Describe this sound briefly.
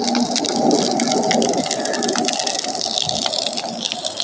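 Burning pile of cut brush crackling, with many short sharp snaps and pops.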